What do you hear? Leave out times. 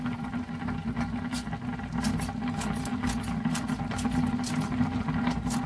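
Kitchen scissors snipping a green onion, many crisp snips in irregular runs, over the bubbling of a simmering pot of ramen and a steady low hum.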